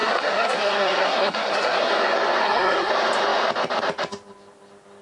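Portable AM radio giving loud, even static hiss while the transmitter is off-air during the power-supply swap. About three and a half seconds in, a few crackles come as the transformer-based supply is plugged in. The hiss then drops away to a quiet, steady 100 Hz mains hum carried on the signal from that supply.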